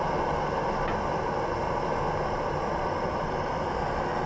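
Handheld butane torch burning with a steady hiss as its flame plays on a small lump of dried mineral residue, with one faint tick about a second in.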